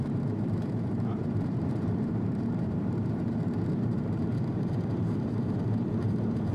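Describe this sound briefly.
Steady cabin noise of an Airbus A330-200 airliner in flight: a constant low rush of engine and airflow noise, heard from inside the cabin.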